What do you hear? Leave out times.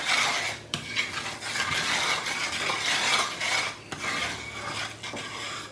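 Wooden spatula stirring and scraping a flour-and-oil roux for gravy around a frying pan, a busy rasping rub.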